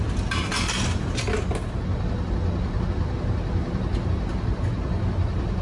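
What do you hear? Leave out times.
Steady low drone of the ferry's engines, with scattered clicks and clinks from a cup vending machine being operated and a brief hiss late on as it dispenses a hot drink.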